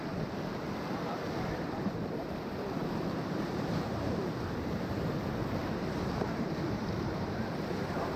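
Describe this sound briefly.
Whitewater rapids of the Ocoee River rushing and churning around an inflatable raft held in a breaking wave: a steady, loud rush of water that holds at one level throughout.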